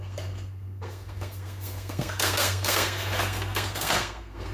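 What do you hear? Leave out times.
Cardboard blind box and plastic packaging being opened and handled.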